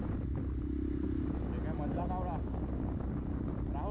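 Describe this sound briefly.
Motorcycle riding at steady road speed: a continuous engine and wind rumble on the bike-mounted camera, with short snatches of a voice now and then.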